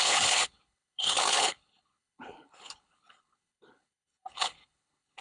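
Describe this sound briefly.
Plastic cling film being pulled and wrapped over aluminium foil pans.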